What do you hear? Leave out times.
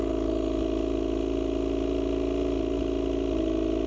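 2008–2009 Evinrude E-TEC 50 hp two-cylinder two-stroke outboard running on flushing muffs through its winterizing fogging cycle. It runs steadily at idle.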